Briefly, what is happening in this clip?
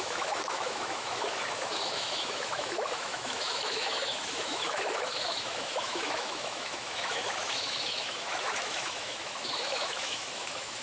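People wading through a shallow stream, the water splashing and sloshing around their legs with each step over the stream's steady flow.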